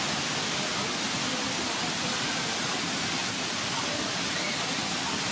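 Steady rush of whitewater churning through a rocky gorge below a waterfall.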